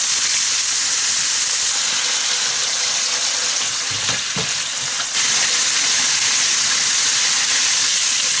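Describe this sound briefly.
Sliced pork belly sizzling in hot oil in a nonstick frying pan, turned with a spatula.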